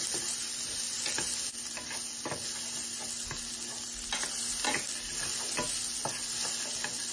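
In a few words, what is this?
frying vegetables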